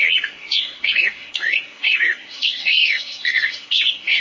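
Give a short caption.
Small songbirds chirping: many quick, overlapping short calls.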